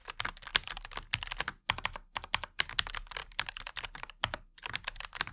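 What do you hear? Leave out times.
Fast, continuous typing on the AZIO Retro Classic Prestige full-size mechanical keyboard. Its factory-lubed Gateron G Pro 3.0 Brown tactile switches are dampened by the stock foam and silicone. The keystrokes come in quick, dense runs with a few short pauses.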